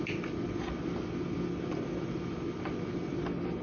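A Philips Hue Dimmer Switch V2 button being pressed: one sharp click about a quarter second in, followed by a few faint ticks, over a low steady hum.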